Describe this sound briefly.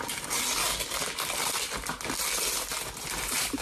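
Wrapping paper crinkling and tearing in irregular rustles and crackles as a present is unwrapped by hand.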